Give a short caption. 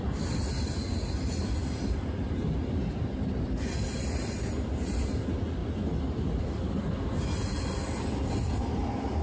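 Train running on the rails with a steady low rumble.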